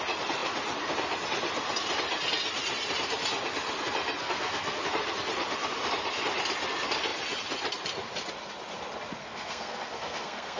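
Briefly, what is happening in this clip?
WAP-4 electric locomotive and its rake of passenger coaches passing at speed, the wheels running loud and steady over the rails.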